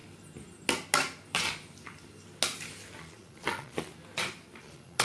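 A spoon stirring raw seasoned cow kidney, knocking and scraping against the dish in a string of irregular clinks, about eight or nine in all.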